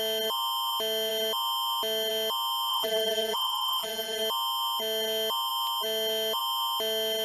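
Canadian Alert Ready emergency attention signal: a loud, harsh multi-tone alarm that switches between a higher and a lower chord every half second, over a constant high tone, and cuts off suddenly near the end.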